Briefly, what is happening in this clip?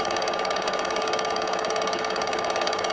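Steady mechanical running of an 8mm film projector, a constant whirr with several fixed tones that never changes.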